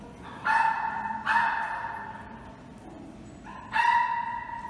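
A dog barking three times: two high-pitched barks close together in the first second and a half, and a third about four seconds in, each trailing off slowly in the hard-floored room.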